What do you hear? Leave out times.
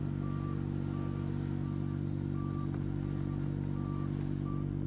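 Trackless MT6 tractor's diesel engine running steadily under load while its snowblower throws snow.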